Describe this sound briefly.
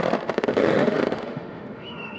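Aerial fireworks shells bursting.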